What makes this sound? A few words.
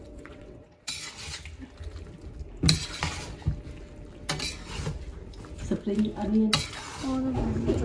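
wok stirring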